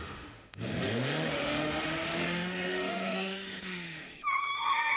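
Mitsubishi Evo X's turbocharged four-cylinder revving hard, in spliced clips: a rough, noisy run to about half a second in, then a quick climb in pitch held for about three seconds before easing off. It ends with a cut to a high, wavering squeal.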